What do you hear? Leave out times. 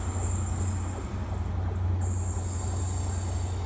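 Diesel HST (Class 43 power car) running under power as the train draws away.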